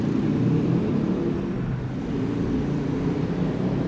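Steady low engine rumble, with a wavering low hum and little above the low end.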